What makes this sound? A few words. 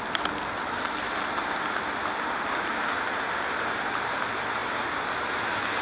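rain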